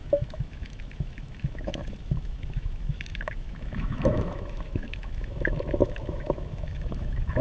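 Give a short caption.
Muffled water sloshing and rushing, recorded underwater just below the surface.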